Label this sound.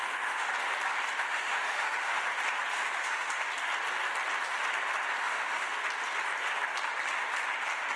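applause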